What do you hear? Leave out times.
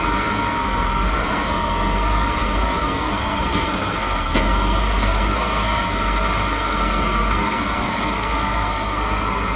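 Small forestry forwarder's diesel engine running steadily while its crane works, with a thin steady whine above the engine note. The pitch shifts slightly now and then as the load changes.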